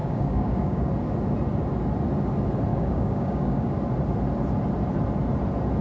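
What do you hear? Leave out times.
Airliner cabin noise at cruising altitude: the steady low drone of the jet engines and airflow past the fuselage, unchanging throughout.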